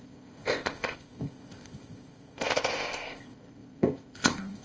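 Someone handling and drinking from a soda: a few light clicks, a short grating noise of under a second, then two sharp knocks about half a second apart.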